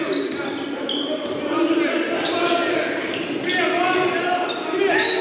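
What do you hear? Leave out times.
A basketball bouncing on a hardwood gym floor during play, mixed with voices in a large, echoing gym.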